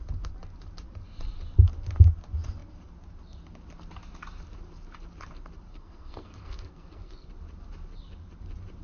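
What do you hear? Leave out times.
Guinea pigs chewing and pulling at corn leaves: a scattered run of small crisp clicks and leaf rustles.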